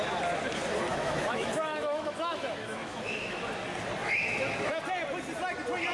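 Overlapping shouted voices of coaches and spectators in a busy competition hall, no single voice clear. Two brief, high, steady tones stand out, about halfway through and shortly before the end.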